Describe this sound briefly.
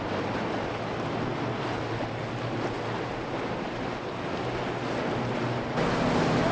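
Motorboat engines running over the rush of breaking waves and wind in rough inlet water, heard across several edited-together clips.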